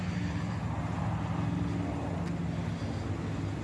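Motor vehicle engine running steadily at low speed, a low even hum that holds its pitch.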